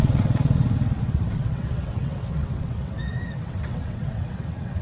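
A motorcycle engine's low pulsing fades away over the first couple of seconds, leaving a faint low rumble. A single short high chirp sounds about three seconds in.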